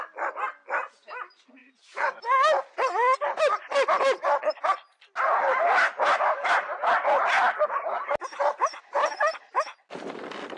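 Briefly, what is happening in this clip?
A team of harnessed sled dogs barking, yipping and yelping.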